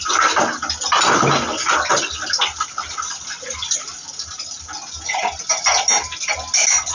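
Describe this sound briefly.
Dishes and metal cutlery being washed by hand in a plastic basin of water: irregular sloshing and splashing, with clinks of utensils knocking together.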